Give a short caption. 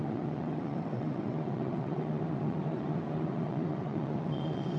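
Steady room noise, like a fan, with no speech.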